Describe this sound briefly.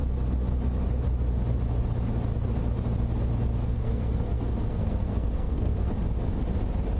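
Piston engine and propeller of a light single-engine airplane droning steadily, heard inside the cabin.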